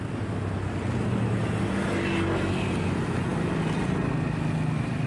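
Steady low vehicle rumble with a hum, with a faint short tone about two seconds in.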